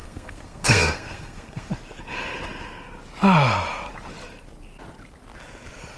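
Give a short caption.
A man's wordless, breathy vocal sounds, three of them, each falling in pitch like a sigh or a drawn-out exclamation, the last the loudest. A steady hiss of wind or water lies underneath.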